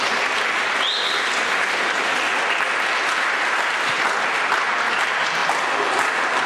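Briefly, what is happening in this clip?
Large crowd of students and parents applauding steadily.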